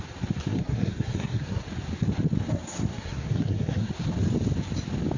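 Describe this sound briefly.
Steady low fan noise, a rushing hum with no change in pitch.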